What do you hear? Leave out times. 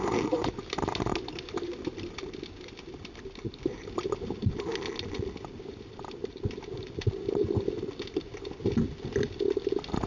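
Muffled underwater noise picked up through a camera's waterproof housing, with scattered clicks and knocks.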